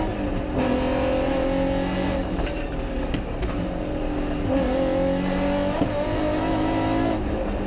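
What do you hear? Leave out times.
Rally car engine heard from inside the cabin under hard driving, its pitch repeatedly climbing and dropping sharply at each gear change.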